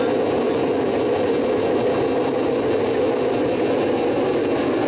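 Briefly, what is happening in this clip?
Homemade gas-fired melting furnace running, its burner fanned by a washer-dryer blower, giving a steady rushing noise.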